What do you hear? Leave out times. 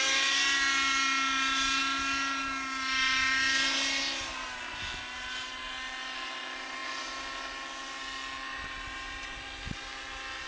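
Radio-controlled model helicopter of around 600 size, its rotor and drivetrain whine rising and falling in pitch as it flies through 3D manoeuvres overhead.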